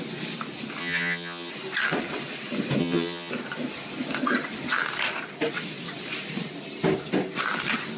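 Small plastic lids clicking and clattering on a wooden floor as a kitten bats them about: a few separate sharp clicks, the loudest about one and a half seconds in and a quick cluster around four and a half seconds in.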